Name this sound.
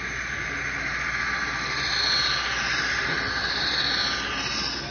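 model train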